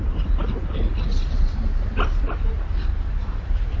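A Shih Tzu's short nasal and vocal sounds, a quick run of them with a brief pitched one just past the middle, over a steady deep rumble.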